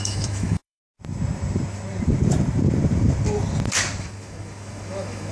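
A golf iron striking a ball once on a driving-range mat: a single sharp crack about three and a half seconds in. Faint low murmuring runs around it, and the sound drops out completely for a moment about half a second in.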